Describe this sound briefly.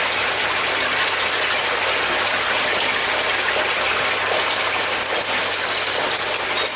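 Nature ambience.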